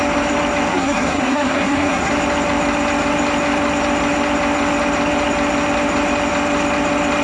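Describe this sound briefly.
Holbrook metal lathe running steadily while turning a cold-rolled steel shaft, its tool taking a cut with swarf coming off. The sound is a constant machine hum carrying several steady tones.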